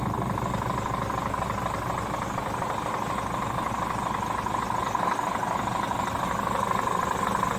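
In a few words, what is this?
truck engine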